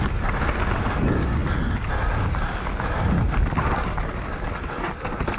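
Canyon Strive enduro mountain bike descending a rough trail at speed: wind buffeting the camera microphone, tyres rolling over dirt and rocks, and the bike rattling in quick, irregular clicks.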